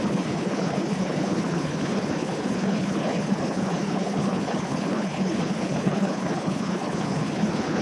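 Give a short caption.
Small waterfall pouring down a narrow rock chute, a steady rush of water.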